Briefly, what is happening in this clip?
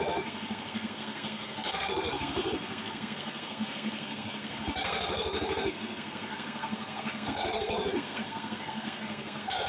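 Band sawmill cutting lengthwise through a log.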